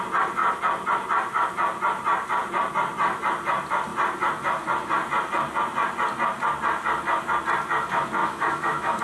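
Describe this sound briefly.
Model steam locomotive sound from a small H0-scale tank engine: a steady, even chuffing exhaust with hiss that keeps the same quick rhythm throughout as the locomotive runs slowly with its freight train.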